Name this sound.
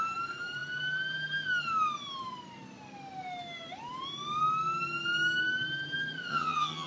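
police siren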